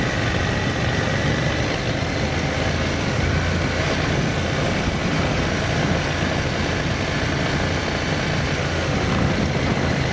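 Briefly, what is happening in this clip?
Motor vehicle driving along a rough road: a steady run of engine, tyre and wind noise, with no change in pace.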